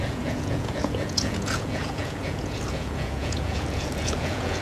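Biting and chewing crispy fried chicken up close, with scattered small crunches and clicks.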